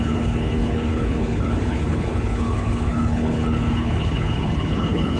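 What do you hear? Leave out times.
Heavy construction machinery running: a steady low engine drone over a low rumble.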